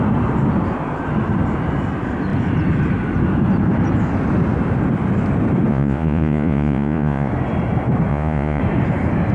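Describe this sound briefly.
Twin Pratt & Whitney Canada PW545C turbofans of a Cessna Citation XLS+ business jet at take-off power during its take-off roll: a loud, steady jet roar with a whining edge.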